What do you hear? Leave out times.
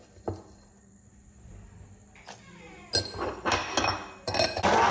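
Several clinks of a spoon and utensils against a glass bowl.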